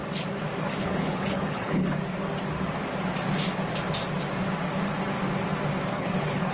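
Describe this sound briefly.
Electric fan running with a steady whir and low hum in a small enclosed space.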